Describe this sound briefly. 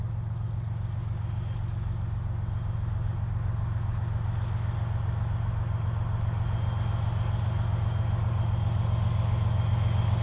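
Norfolk Southern diesel locomotive hauling an autorack freight train: the engine's steady low drone grows louder as the train approaches and passes.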